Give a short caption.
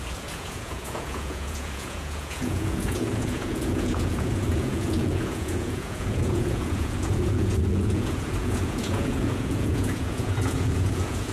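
Steady rain falling and pattering on garden leaves, with many individual drop ticks.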